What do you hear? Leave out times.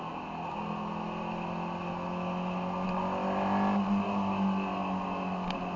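Ducati Monster 696's air-cooled L-twin engine running under way, heard from the bike itself.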